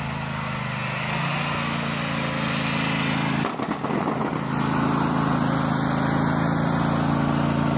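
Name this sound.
lawn tractor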